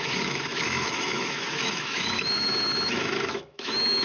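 Power drill running under load as it drills out a rivet in a steel attic-stair hinge, with a thin high squeal of the bit on the metal at times. The drill stops for a moment about three and a half seconds in, then starts again.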